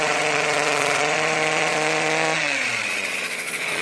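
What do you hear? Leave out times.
Weed eater engine driving a pole-saw branch-cutter attachment.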